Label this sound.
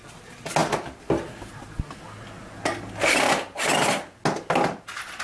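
power drill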